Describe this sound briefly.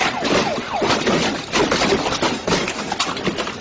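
Police sirens wailing, several overlapping with their pitch sweeping up and down, over rough crackling noise.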